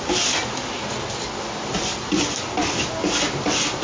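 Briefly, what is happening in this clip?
Repeated irregular rubbing strokes of a brush spreading 3D matte gel over a chalk-painted wooden tabletop for decoupage.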